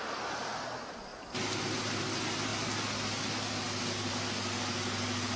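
Floodwater rushing fast down a rocky stream channel: a loud, steady rush, with a steady low engine hum under it. Before it starts with a sudden cut about a second in, there is a quieter rush that slowly grows louder.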